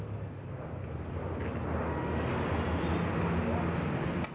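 Loud, steady low rumble of running machinery, with one sharp click near the end.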